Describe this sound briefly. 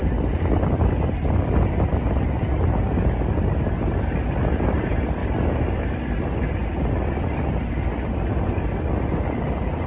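Steady wind rushing over the microphone, with a boat's engine running underneath as it travels along the river.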